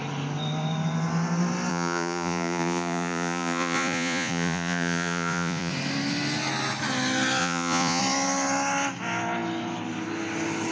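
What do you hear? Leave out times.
Several Legends race cars with motorcycle engines racing past at high revs, their engine notes overlapping and rising and falling in pitch as they accelerate and change gear.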